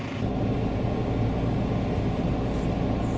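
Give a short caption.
Vehicle driving slowly, heard from inside the cabin: a steady low engine hum with road and tyre noise.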